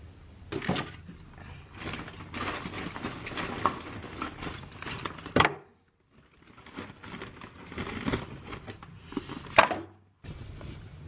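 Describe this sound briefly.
Split firewood and newspaper being handled to lay a fire in a fireplace: irregular knocks of logs and crinkling paper.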